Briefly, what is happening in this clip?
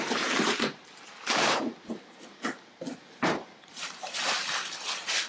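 Clear plastic poly bags of clothing rustling and crinkling as they are handled and dropped onto a pile. There is a stretch of steady rustle.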